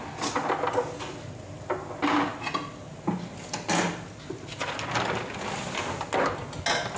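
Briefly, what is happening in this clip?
Thin polythene sheet crinkling and rustling as it is handled and folded over a lump of warm sesame-jaggery chikki mixture, with a few sharp knocks of kitchen utensils on the counter.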